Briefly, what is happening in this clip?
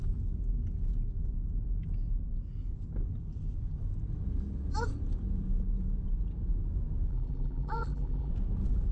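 Steady low road and engine rumble heard from inside the cabin of a car driving along a street, with no sharp events standing out.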